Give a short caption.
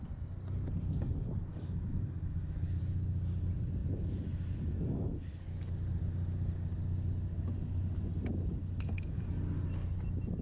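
Ford Focus ST's turbocharged four-cylinder engine heard from inside the cabin while driving.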